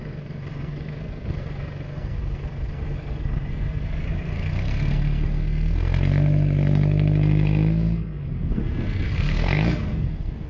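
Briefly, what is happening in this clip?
Toyota Hilux LN167's 5L diesel engine revving hard in repeated rising and falling surges while the four-wheel-drive pushes and spins its wheels through muddy floodwater, with water splashing.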